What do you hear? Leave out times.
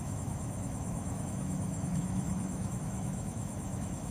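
Insects trilling steadily in a continuous high-pitched chorus, over a steady low rumble.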